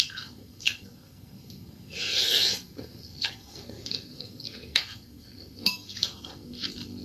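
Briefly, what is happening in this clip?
Metal spoon clinking and scraping against a bowl in many short, sharp clicks, with close-up chewing of noodles.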